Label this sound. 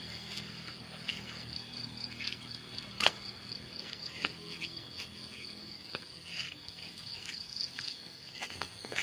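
insects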